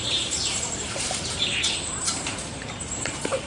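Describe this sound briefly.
Giant panda biting and chewing bamboo, the stalks cracking and snapping in sharp crunches.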